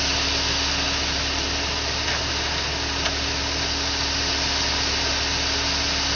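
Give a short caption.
Concrete mixer truck's diesel engine running at a steady speed while the drum turns and concrete discharges down the chute, with a few faint ticks over the drone.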